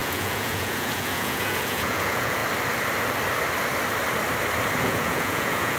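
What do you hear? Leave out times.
Heavy downpour: the steady, even hiss of rain falling.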